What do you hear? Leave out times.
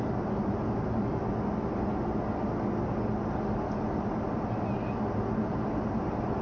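Airliner cabin noise in flight at cruise: a steady rush of airflow and engine noise with a low hum underneath.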